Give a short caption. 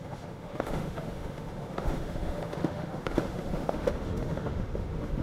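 Longboard wheels rolling over paved paths.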